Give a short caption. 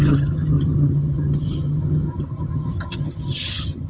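Car engine and road noise heard from inside the cabin as the car drives slowly: a steady low rumble.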